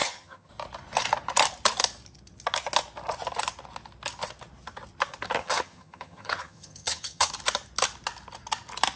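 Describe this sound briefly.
Irregular plastic clicks and rattles of a toy ambulance being handled and pulled apart, its body shell, door and interior parts knocking together.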